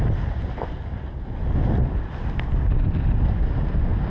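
Wind buffeting the camera microphone as a paraglider launches and lifts off, a loud low rumble that grows louder about halfway through.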